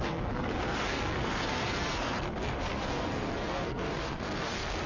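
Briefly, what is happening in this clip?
Steady rush of wind over the microphone of a camera moving fast down a snowy slope, mixed with the hiss of sliding over packed snow.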